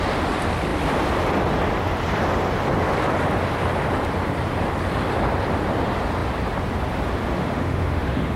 料羅海濱公園, Jinhu Township - At the beach
At the beach, Sound of the waves
Zoom H2n MS+XY
福建省, Mainland - Taiwan Border, 3 November 2014